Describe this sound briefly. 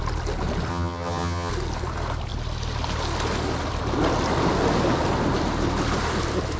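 Small sea waves washing and splashing against shoreline rocks, with wind rumbling on the microphone.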